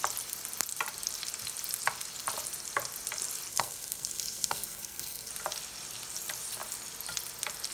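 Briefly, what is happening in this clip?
Sliced onions sizzling in hot oil in a nonstick pan, with a steady hiss.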